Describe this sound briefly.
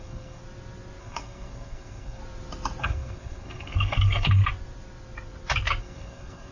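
Computer keyboard typing and clicking: a few scattered clicks.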